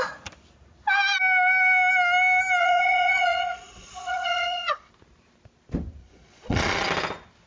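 A boy wailing: a short cry, then one long high wail held for about four seconds with a brief catch near the end. A loud, rough burst of noise follows near the end.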